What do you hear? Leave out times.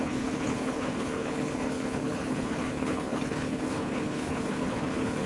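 Paramotor engine and propeller running steadily in flight, at an even pitch with no change in throttle.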